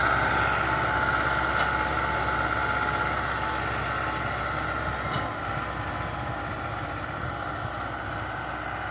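Tractor engine working steadily under load as it pulls a disc harrow through cloddy soil, growing gradually fainter as it moves away. Two faint clicks about one and a half and five seconds in.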